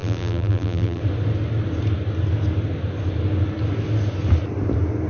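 Steady low rumble of background noise, with one short knock about three-quarters of the way through.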